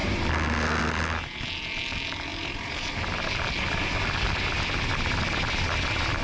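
Ford Focus RS's 2.3-litre turbocharged four-cylinder heard from inside the cabin under load on track, with road and wind noise. The sound drops briefly about one and a half seconds in, then builds again as the car pulls down the straight.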